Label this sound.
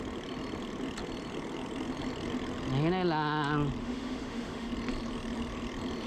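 bicycle riding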